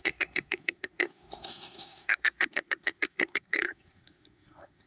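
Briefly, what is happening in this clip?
Francolin (teetar) calling.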